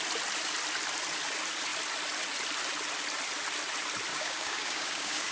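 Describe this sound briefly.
Shallow rainforest creek trickling and running over rock slabs.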